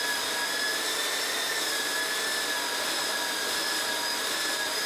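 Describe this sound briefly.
Electric belt sander running steadily while it sands a rough reclaimed wood plank: the grinding rush of the belt on the wood under a steady high whine from the motor.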